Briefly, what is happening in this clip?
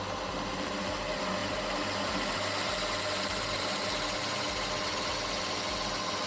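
Drill press running steadily as a 13 mm bit bores through a golf ball, cutting long spiral chips from its rubber core.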